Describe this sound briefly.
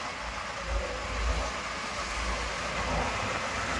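Road traffic and vehicle noise heard from inside an open rickshaw.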